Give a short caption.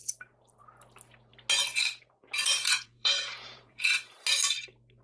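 Metal knife and fork scraping and tapping against a white china plate as the last baked beans are pushed up, the plate ringing at each tap. The taps come in several quick runs separated by brief pauses.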